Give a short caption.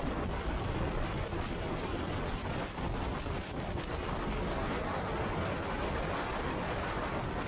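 Go-kart engine heard from the onboard camera under heavy wind and wet-track spray noise.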